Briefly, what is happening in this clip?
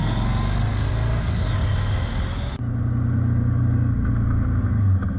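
Motorcycle engine under way with wind rush, its pitch rising and falling with the revs.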